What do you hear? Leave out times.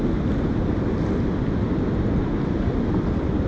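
A low, steady rushing noise with no words, even in level throughout.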